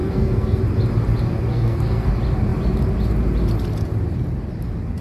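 A motor engine running steadily with a low hum, dying away about four seconds in.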